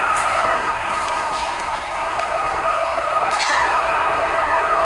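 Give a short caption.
Electric motor of a lowering lecture-hall screen running with a steady hum of several fixed tones, described as kind of loud.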